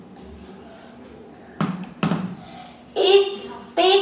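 Homemade drum made from a milk can, struck twice with stick beaters: two knocks under half a second apart about two seconds in. A child's voice follows near the end.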